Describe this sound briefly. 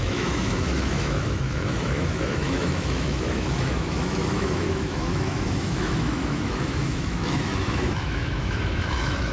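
Several supercross dirt bikes running around the track together, their engines heard inside a large indoor arena.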